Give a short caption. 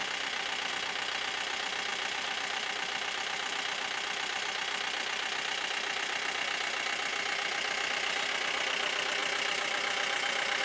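Motor vehicle engine idling steadily.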